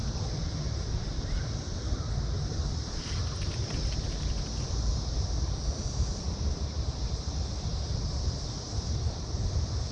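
Steady high-pitched chorus of Brood X periodical cicadas, over a low wind rumble.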